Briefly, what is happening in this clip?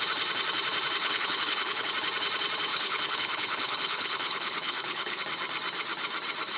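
Model W. A. Coombers rotary steam engine running on compressed air from a small 2-gallon tank.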